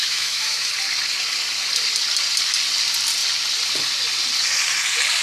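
Marinated pork chops sizzling in hot oil in a frying pan, with a handful of sharp pops of spattering fat about one and a half to two and a half seconds in.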